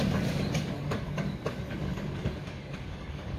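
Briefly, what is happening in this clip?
A train passing by on the rails, its wheels clacking over the rail joints.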